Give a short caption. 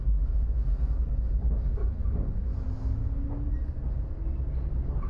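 JR 115-series electric train heard from inside the carriage as it pulls away and gathers speed. A heavy low rumble runs throughout.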